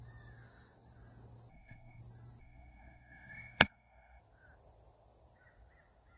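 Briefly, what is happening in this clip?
Crows cawing faintly: scattered short calls.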